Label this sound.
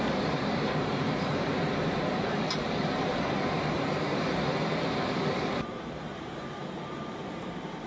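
jet engine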